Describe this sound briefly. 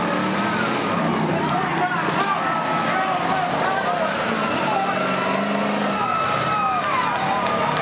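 Dirt-track race car engines running at speed, their pitch rising and falling as they rev through the turns, with voices mixed in.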